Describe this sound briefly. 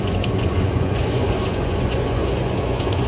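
Steady hiss and low rumble of a gas stove burner on low flame under a flat iron tawa.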